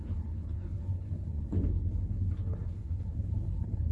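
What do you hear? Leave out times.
Fuji Elevator lift car travelling downward, a steady low rumble and hum inside the car, with a few faint clicks.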